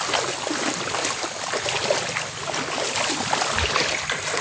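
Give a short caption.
Footsteps wading and splashing through shallow tidal water on a muddy flat, an uneven patter of small splashes and sloshing over a steady watery hiss.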